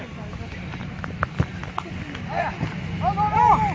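Men calling and shouting to one another across a soccer field, louder in the second half, after a few sharp knocks about a second in.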